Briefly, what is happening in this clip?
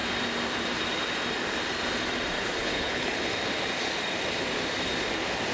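Turbofan jet engines of a wide-body trijet freighter running steadily on the ground: a loud even rush with a thin high whine and a low hum that slowly creeps up in pitch before fading out.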